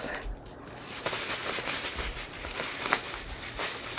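Rustling and handling noise of packaging being unwrapped by hand, with a couple of small clicks.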